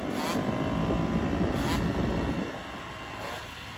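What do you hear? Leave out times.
GasGas dirt bike engine held on the throttle through a wheelie.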